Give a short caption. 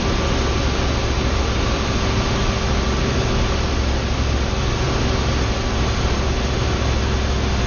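Comco Ikarus C42 microlight's engine and propeller running steadily, heard inside the cockpit with the rush of wind around the airframe.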